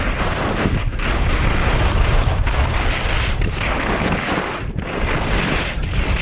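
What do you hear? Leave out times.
Skis scraping and chattering over hard, bumpy snow through the turns of a mogul run, with wind buffeting the camera microphone. The noise is heavy and uneven.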